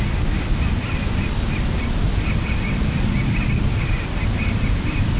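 Wind buffeting the microphone in a steady low rumble, with a quick run of short raspy chirps, about four a second, starting a little way in.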